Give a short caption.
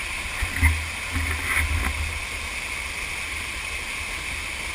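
Waterfall cascading over rock slabs: a steady rush of falling and splashing water. A few short low thumps break in now and then.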